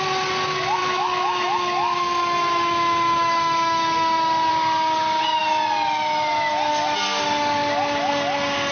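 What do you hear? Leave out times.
Fire truck sirens during a slow procession of fire engines. One siren holds a long wail that slowly falls in pitch throughout. Other sirens sweep down in pitch again and again over it.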